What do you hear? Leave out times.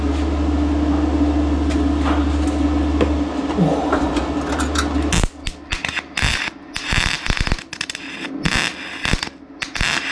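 CO2 gas-shielded MIG welding on thin sheet steel with a 5-in-1 multi-process welder: the arc crackles and sizzles.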